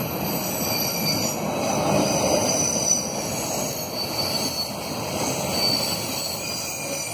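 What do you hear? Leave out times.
Freight train wagons rolling past close by: a steady rumble and clatter of steel wheels on the rails.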